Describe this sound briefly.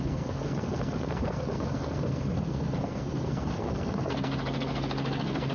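Helicopter engine and rotor noise with rushing air, steady and loud, as heard from on board. The sound changes suddenly several times, and in the later part a steady low hum with a couple of held tones stands out.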